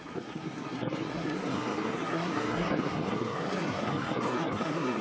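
Steady rushing noise of road traffic that swells over the first two seconds and then holds, with a faint steady hum.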